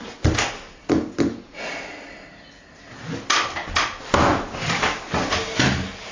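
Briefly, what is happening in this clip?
Typing on a laptop keyboard and clicking a computer mouse: irregular quick clicks and taps.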